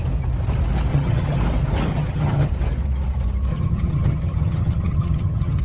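Volkswagen Kombi van's engine running steadily in second gear, heard from inside the cab as a low drone. Knocks and rattles from the van jolting over a rough dirt road come through in the first half.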